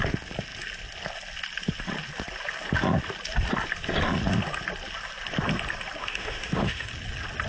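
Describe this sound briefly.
Water gurgling and sloshing around a camera held underwater, in irregular short bursts.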